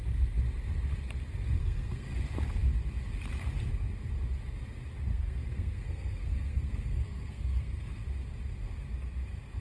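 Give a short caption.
Whitewater rushing and splashing around a surf kayak riding a breaking wave, heard from the kayak's deck as a heavy low rumble with sharp splashes now and then.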